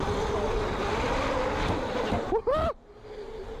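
A 72-volt Sur Ron-converted electric go-kart being driven, heard as a loud steady rushing noise with a faint wavering motor whine that drops away just before three seconds in. Just before the drop comes a short shouted 'oh' that rises and falls.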